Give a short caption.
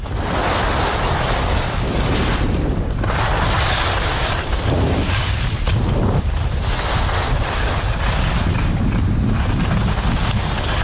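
Wind buffeting the microphone of a skier gathering speed downhill, a steady low rumble, with the hiss and scrape of skis on hard, chopped-up piste snow swelling and fading with each turn.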